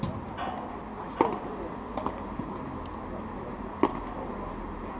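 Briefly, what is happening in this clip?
A padel rally.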